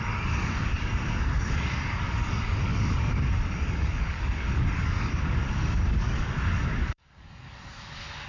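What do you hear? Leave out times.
Vought F4U Corsair's 18-cylinder Pratt & Whitney R-2800 radial engine at takeoff power, a loud low rumble that grows louder.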